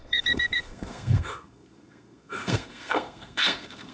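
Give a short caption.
Morning-routine sounds: an alarm beeping in two short bursts.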